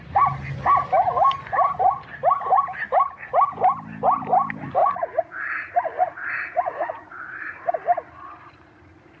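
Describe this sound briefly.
Zebra calling.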